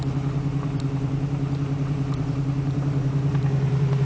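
Truck engine running at a steady speed, a low even drone heard from inside a pickup's cab.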